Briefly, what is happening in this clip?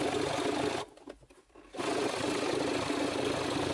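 Brother electric sewing machine stitching a seam through leather glove panels, running in two bursts.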